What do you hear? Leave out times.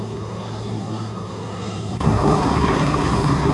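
Twin-engine light aircraft's piston engines running as it lands and rolls out on grass, with a steady low hum.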